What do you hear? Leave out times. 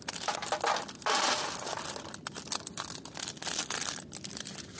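Disposable aluminium foil trays crinkling and scraping under the hands in irregular crackles and clicks.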